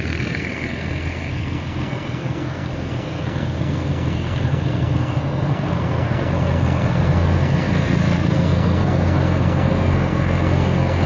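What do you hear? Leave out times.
Road traffic on a wet road.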